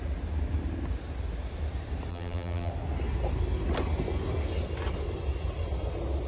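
Wind rumbling on the microphone, with one sharp click about halfway through as the Tesla Model Y's rear door is unlatched and opened.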